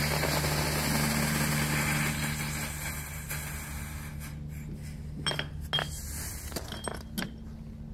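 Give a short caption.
Water sizzling on hot, freshly cast aluminum ingots.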